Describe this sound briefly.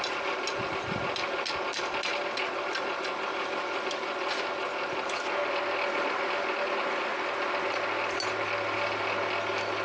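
Hand hammer forging a glowing piece of railroad rail head, high-carbon steel worked near welding heat, on a steel anvil block.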